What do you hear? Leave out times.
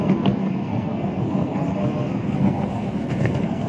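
Miniature-railway carriages running along 10¼-inch gauge track with a steady ride noise from the wheels and bodywork.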